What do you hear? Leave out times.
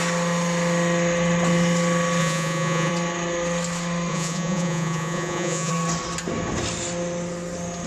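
Swarf briquetting press and its chip conveyor running with a steady, many-pitched machine hum. A few brief scrapes and clatters of metal chips being shovelled onto the conveyor sound over it.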